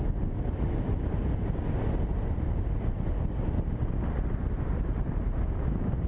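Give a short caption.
Steady wind noise buffeting the microphone of a camera mounted on a cruiser motorcycle riding at road speed, with the motorcycle's engine running underneath.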